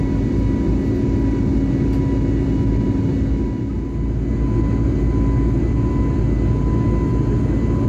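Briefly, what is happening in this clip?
Airliner cabin noise in flight.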